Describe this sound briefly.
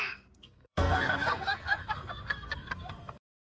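A person laughing and giggling in short bursts, broken by brief silent gaps.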